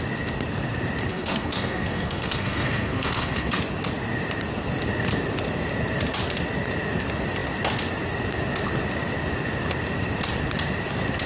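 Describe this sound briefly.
Campfire crackling with irregular sharp pops, over a steady high chirring of crickets.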